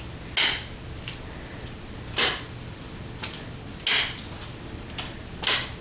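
Slow footsteps on a hard floor: four sharp clicks about a second and a half apart, with fainter taps between them.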